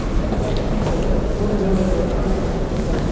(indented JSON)
{
  "title": "Ljubljana main station - walk through pedestrian tunnel",
  "date": "2012-11-07 14:50:00",
  "description": "walk in pedestrian tunnel at Ljubljana main station\nSony PCM D50, DPA4060)",
  "latitude": "46.06",
  "longitude": "14.51",
  "altitude": "297",
  "timezone": "Europe/Ljubljana"
}